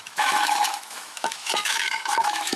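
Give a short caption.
Wooden battens knocked and scraped against concrete paving slabs as they are set in place.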